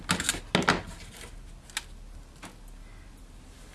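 Wire being snipped with pliers: a few sharp clicks in the first second and a half, then a couple of fainter clicks as the pliers are handled and set down on the plastic board.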